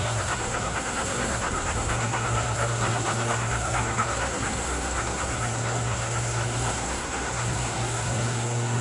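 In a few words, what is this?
electric reel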